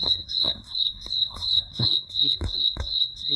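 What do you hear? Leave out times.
Caged ciblek sawah (a prinia) calling insistently.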